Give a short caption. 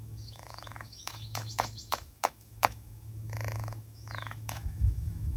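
Crested barbet pecking at seed on a wooden tree stump: sharp, irregular taps of its bill on the wood.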